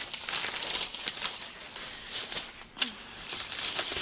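Plastic trash bags and crinkly snack wrappers rustling and crackling as a reach grabber pokes and pulls through them, with a few sharp clicks and crinkles among the rustle.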